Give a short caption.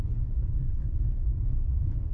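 Passenger train running along the track, heard from inside the carriage as a steady low rumble with a few faint ticks.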